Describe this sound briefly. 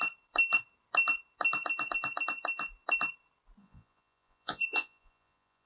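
Short, high keypad beeps from the PAN KLM-2000 cable length meter, one per button press, as the name entry is stepped through with the arrow keys. A few single and paired beeps come first.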